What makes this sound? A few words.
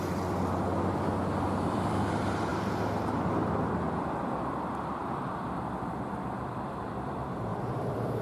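bus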